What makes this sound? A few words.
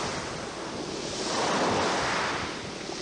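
waves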